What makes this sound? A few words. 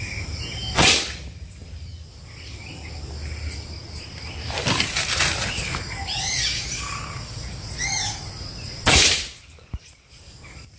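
air rifle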